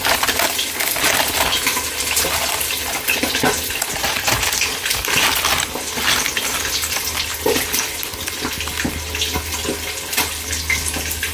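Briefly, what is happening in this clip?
Hot oil sizzling in a frying pan as fish fries: a steady hiss broken by irregular crackles and pops.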